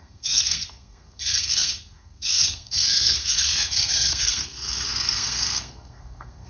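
Small geared DC motors of a block-built robot dog whirring in about six short bursts, each half a second to a second and a half long, with brief pauses between, as the robot moves.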